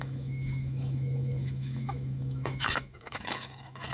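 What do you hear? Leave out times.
Plastic battery cover of a Dreambox RC20 remote control being opened.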